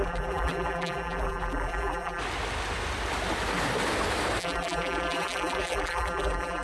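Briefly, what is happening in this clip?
Small waves washing at the shore.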